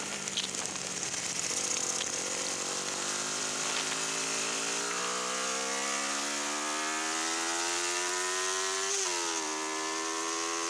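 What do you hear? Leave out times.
A race-prepared 1977 Honda 125 twin-cylinder motorcycle engine, heard from on board under hard acceleration.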